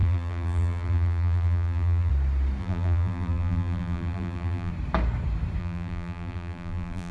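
Diesel train engine rumbling low, fading after about four seconds as the train moves away, with one sharp knock about five seconds in.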